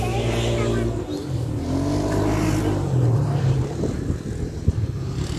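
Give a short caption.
A quad bike engine running steadily.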